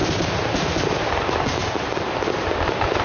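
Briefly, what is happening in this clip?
Fireworks barrage: many aerial shells and comets bursting in quick succession, a dense, continuous rattle of overlapping bangs and crackles with no pause between them.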